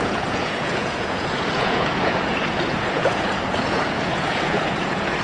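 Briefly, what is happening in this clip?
Steady rushing wash of wind and water at the shoreline.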